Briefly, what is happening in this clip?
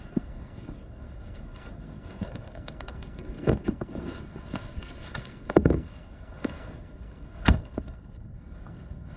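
Irregular knocks, thumps and scraping as a fish is handled and moved about on a plastic kayak deck, with rustling noise at times.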